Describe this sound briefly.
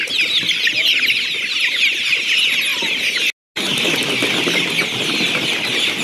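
A large flock of young chickens peeping and chirping in a dense, continuous chorus of high-pitched calls, cut by four brief moments of total silence.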